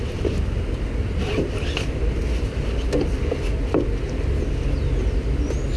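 Tie-down straps with cam buckles being pulled tight over a kayak on a car roof: a few light clicks and one sharper knock about three and a half seconds in, over a steady low rumble, with a few high chirps near the end.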